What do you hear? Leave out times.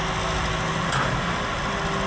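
Diesel engine of a John Deere 595D wheeled excavator running steadily with a low hum while the machine swings and digs.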